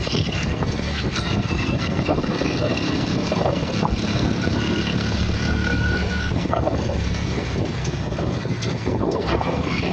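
Steady rumble and rushing wind of a moving vehicle, heard from on board as it travels along.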